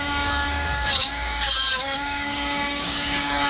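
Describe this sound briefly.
Small cordless angle grinder switched on and off in short bursts against a plastic car grille, its motor whine rising at each start and dropping away at each release, with a hiss from the disc working the plastic.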